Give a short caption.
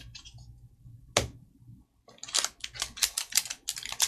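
Foil trading-card pack wrappers being torn open and the cards handled: a few sharp clicks and rustles.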